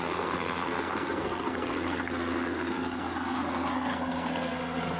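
Bell 206 JetRanger helicopter hovering low just after lift-off, its turbine engine and main rotor running steadily, with the pitch easing down slightly past the middle.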